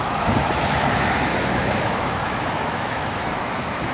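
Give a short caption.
Steady road-traffic noise from passing cars, with light wind on the microphone.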